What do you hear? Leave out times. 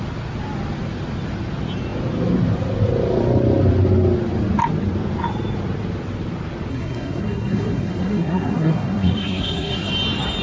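Road traffic.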